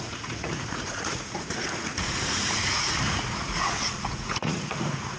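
Hockey skates scraping and carving on rink ice, with several sharp clacks of sticks and pucks, the loudest about four and a half seconds in.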